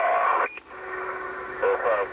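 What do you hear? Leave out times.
Distorted, hard-to-follow voices coming through the speaker of an HR2510 radio transceiver over band hiss.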